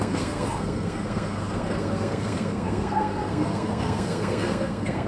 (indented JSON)
{
  "title": "shop, crying, Lasnamae, Tallinn",
  "date": "2011-04-18 08:17:00",
  "description": "shop, cash register, crying, Lasnamae",
  "latitude": "59.44",
  "longitude": "24.87",
  "altitude": "45",
  "timezone": "Europe/Tallinn"
}